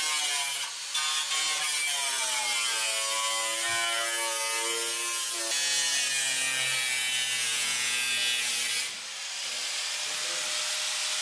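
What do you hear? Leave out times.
Angle grinder with a cut-off disc cutting through a car's sheet-metal floor pan. After a few knocks.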